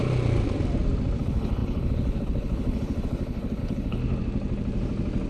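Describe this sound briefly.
KTM supermoto's single-cylinder engine accelerating through the gears, its pitch rising in steps.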